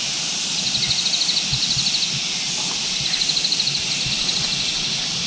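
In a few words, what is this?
animal call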